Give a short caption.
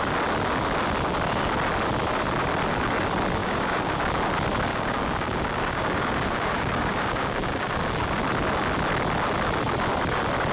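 Cessna 172's piston engine and propeller running steadily in flight, a loud, even drone heard from inside the cabin.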